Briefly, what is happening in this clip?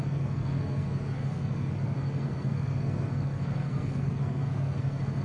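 Steady low background hum with an even hiss over it, unchanging throughout, like a fan or motor running.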